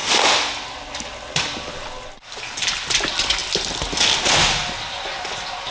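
Heavy wet rug being handled: a loud swish about half a second in as it is flipped over on the floor, and another a little past the middle as it is swung and dropped onto a slatted machine bed, with small knocks and steps in between.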